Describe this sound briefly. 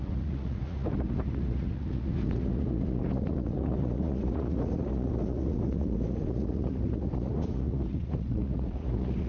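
Storm wind buffeting a vehicle-mounted camera's microphone: a loud, steady low rumble that swells and eases in gusts.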